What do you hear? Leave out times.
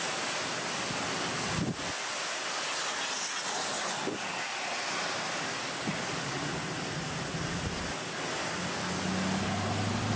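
Hurricane wind and torrential rain make a steady, heavy rushing noise, with wind buffeting the microphone.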